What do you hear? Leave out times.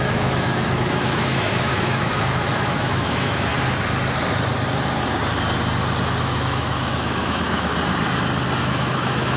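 Freight train rolling past, a steady loud rumble and rattle of wheels on the rails.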